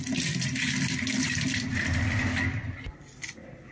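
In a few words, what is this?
water tap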